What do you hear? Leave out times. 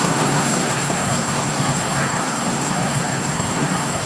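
Steady outdoor background hiss with a thin, constant high-pitched whine, and a few faint short chirps.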